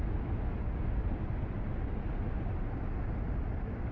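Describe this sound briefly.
A large waterfall in heavy flood from monsoon rain, a loud, steady rushing noise with no let-up.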